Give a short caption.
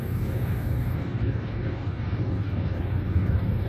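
Large river towboat's diesel engines running under load while pushing a heavy barge tow, a steady low rumble with no change in pitch.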